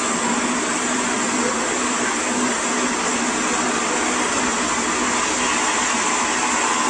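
Saw head of an AVG ЛРП-1200-5-ЛД aerated-concrete cutting line running: an electric-motor-driven circular saw giving a steady hiss over a low, constant hum.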